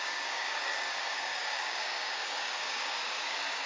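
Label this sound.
hair dryer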